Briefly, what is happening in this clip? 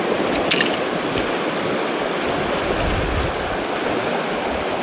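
Steady rush of river water flowing, an even unbroken noise.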